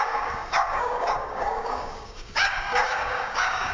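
Dogs barking during play, about six sharp barks in four seconds, some coming close together.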